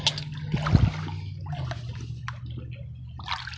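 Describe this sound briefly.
Shallow creek water splashing and dripping as a hand lifts a broken glass bottle piece out of it.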